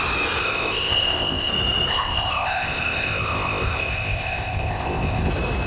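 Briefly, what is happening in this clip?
R160A-2 subway train with Alstom ONIX propulsion braking into the station, its motors whining in steady high tones that step in pitch several times.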